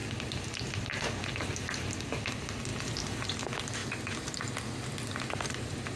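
Butter and oil sizzling around two crab burgers frying in a stainless steel pan, with scattered irregular pops and crackles over a faint low hum.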